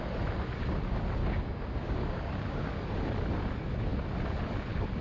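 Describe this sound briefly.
Steady wind buffeting the microphone of a Honda CRF250 Rally dirt bike riding along a dirt track, with the bike's single-cylinder engine running underneath.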